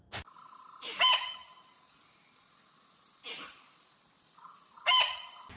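Muntjac (barking deer) barking: three short, sharp calls about two seconds apart, the middle one weaker than the other two.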